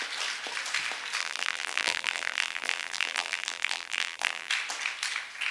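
Congregation applauding: many hands clapping at once, beginning to die away near the end.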